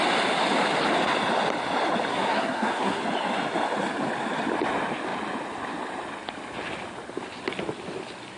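Splashing of a person wading fast through shallow lake water. It fades steadily as he wades deeper and farther off, with a few short sharp clicks.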